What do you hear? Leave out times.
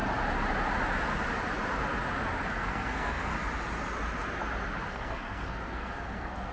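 City street ambience: a steady wash of road-traffic noise with a low rumble.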